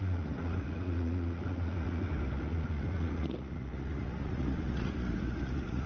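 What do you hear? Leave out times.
Honda CB1100SF X-Eleven's inline-four engine pulling through the gears: its pitch climbs and drops back at each gear change, several times over, under steady wind noise.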